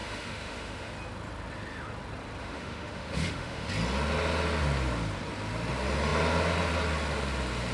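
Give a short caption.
Engine of a 1950s Mercedes-Benz cabriolet moving off at low speed.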